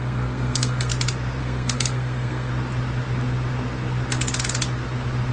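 Ratchet of a click-type torque wrench clicking in three quick runs as a cylinder head bolt on a Briggs & Stratton OHV engine is tightened, over a steady low hum.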